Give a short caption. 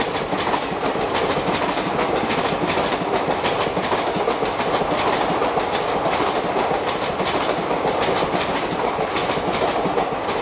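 Electric locomotive horn sounding two long blasts.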